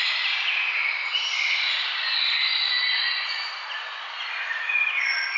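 Several songbirds singing and chirping at once, their high whistles and trills overlapping, over a steady background hiss.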